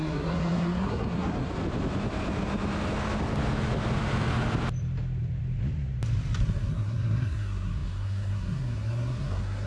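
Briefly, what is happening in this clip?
Inline-four motorcycle engine running under way, its note rising and falling with the throttle through the bends.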